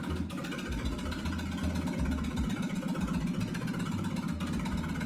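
International Harvester 300 Utility tractor's gasoline engine running steadily with its muffler removed, so the exhaust is open and loud. Without the back pressure of the exhaust the engine does not run as nicely.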